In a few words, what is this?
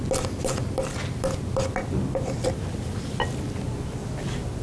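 mixing bowl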